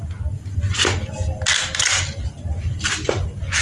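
Airsoft Glock 18 alloy pistol firing single shots, several sharp reports spaced about half a second to a second apart.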